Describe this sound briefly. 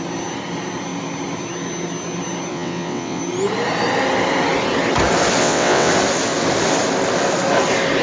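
Dirt Devil Easy Elite SD40010 canister vacuum running with a steady whine.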